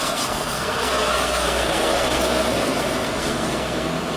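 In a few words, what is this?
scraping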